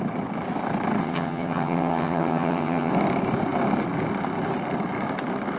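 A battery-powered children's ride-on quad driving on asphalt: its hard plastic wheels rolling and its electric motor whirring make a steady rough noise, which fades slightly near the end as it moves away.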